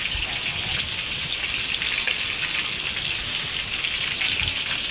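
Marinated pork chops frying in hot oil: a steady sizzle with small crackles and pops throughout.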